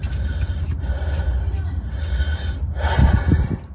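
A man breathing hard close to the microphone as he works on his back under the car, with a louder snort-like exhale over a low hum about two and a half seconds in.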